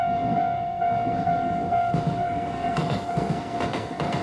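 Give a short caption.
A level-crossing warning bell rings in rapid, even dings while a Kintetsu train rolls through.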